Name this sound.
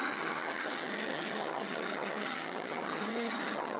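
motorcycle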